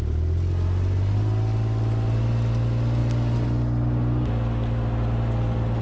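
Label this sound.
engine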